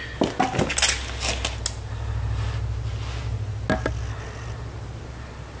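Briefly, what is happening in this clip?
Handling noise from a handheld camera moving around the outboard's lower unit.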